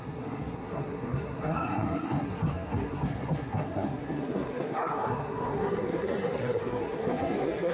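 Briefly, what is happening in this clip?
Electric commuter train pulling away past the tracks, its VVVF inverter traction drive giving a whine that rises steadily in pitch, with a few stepped tones early on. Under it is the clatter of wheels over rail joints.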